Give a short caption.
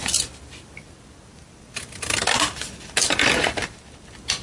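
Craft scissors snipping through patterned paper in runs of short cuts with brief pauses, the paper rustling as it is handled. The scissors are decorative-edge scissors cutting a wavy edge.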